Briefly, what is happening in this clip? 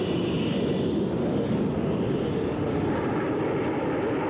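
Jet noise from a formation of Folland Gnat jets flying a display.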